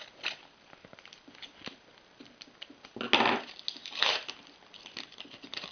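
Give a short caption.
A paper sticker packet being torn open and its wrapper crinkled: scattered light crackles.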